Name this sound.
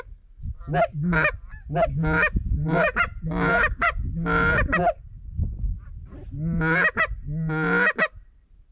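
goose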